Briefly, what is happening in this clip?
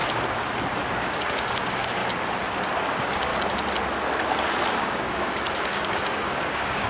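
Steady rush of choppy water at a river mouth, small waves washing against the concrete breakwater blocks, holding an even level throughout.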